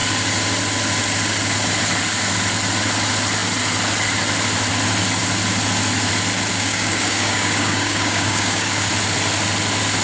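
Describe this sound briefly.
JCB tractor engine running steadily under load while driving PTO-powered FAE implements, a tiller churning soil and a mulcher shredding brush.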